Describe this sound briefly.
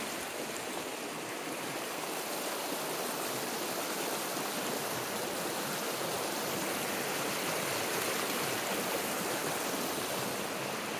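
Shallow rocky creek rushing over stones and through small riffles: a steady, even rush of water.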